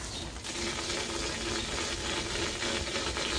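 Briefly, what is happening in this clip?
Garden hose spraying water onto a paintbrush, rinsing the primer out of it.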